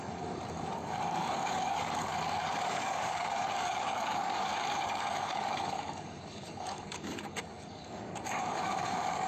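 A small motor running with a steady hum; it drops away about five and a half seconds in and starts again about two and a half seconds later.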